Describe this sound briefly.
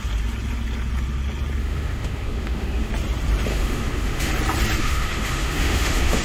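Toyota FJ Cruiser's 4.0-litre V6 running steadily at low speed on a rough dirt track.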